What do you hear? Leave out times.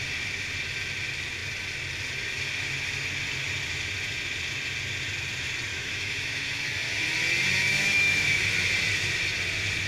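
Snowmobile running steadily along a trail, heard from the rider's seat.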